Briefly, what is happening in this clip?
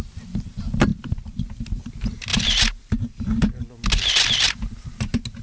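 A cluster of microphones on a podium being handled and bumped, with low knocks and rustles, and three short bursts of rapid camera-shutter clicking.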